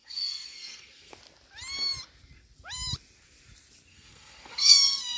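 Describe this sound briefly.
Young kitten meowing repeatedly: five high-pitched meows.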